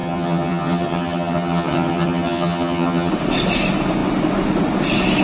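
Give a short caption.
Electric S-Bahn multiple-unit train running across a railway bridge, its steady rumble growing louder as it comes closer.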